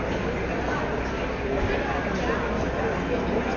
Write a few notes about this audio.
arcelona, Passeig del Born at 20.10.2009